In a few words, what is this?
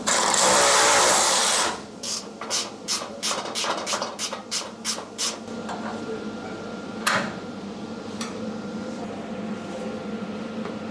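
cordless ratchet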